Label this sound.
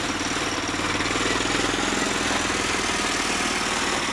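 car engine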